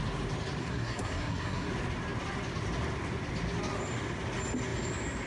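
Steady street traffic noise, a continuous rumble of vehicle engines, with one sharp knock about four and a half seconds in.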